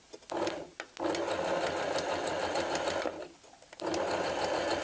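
Domestic electric sewing machine stitching a seam at its longest stitch length, a basting seam sewn without backtacks. It runs briefly, then runs steadily, stops for a moment a little after three seconds in, and runs again from about four seconds.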